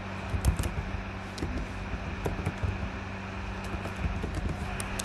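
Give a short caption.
Computer keyboard being typed on, faint irregular keystrokes as a file name is entered.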